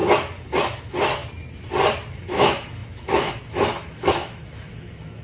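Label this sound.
coconut grater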